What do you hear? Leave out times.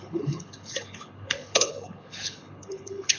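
Typing on a computer keyboard: irregular runs of keystrokes broken by short pauses, over a steady low hum.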